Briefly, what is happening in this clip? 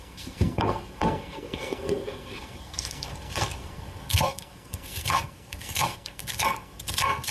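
A plastic bag crinkling as green onions are pulled out.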